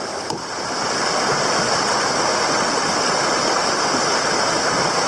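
Mountain stream rushing steadily over rocks, growing louder about a second in. One sharp chop into wood about half a second in.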